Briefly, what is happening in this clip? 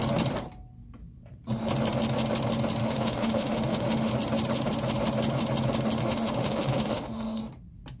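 Electric sewing machine stitching through thick layers of terry cloth.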